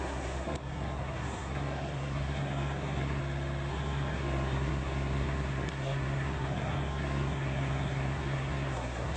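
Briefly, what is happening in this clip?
Gehl GE353 mini excavator's 32 hp Yanmar diesel running steadily while the hydraulics work the boom and arm, with a few sharp knocks from the machine.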